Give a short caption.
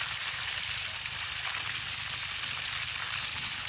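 Water gushing from an open hose end onto bare soil around pepper plants, a steady splashing rush.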